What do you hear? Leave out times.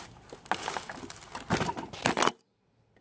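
Clatter and sharp metallic clicks of tools and valve parts being handled on a wooden bench, mixed with rubbing and knocks from the phone being handled.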